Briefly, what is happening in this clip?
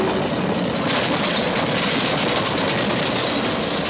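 London Underground A60 stock train running slowly past on the rails, its wheels clattering.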